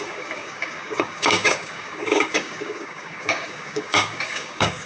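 Large tailor's scissors snipping through fabric: a few sharp metallic snips at uneven intervals, loudest about one and a half seconds in and again about four seconds in.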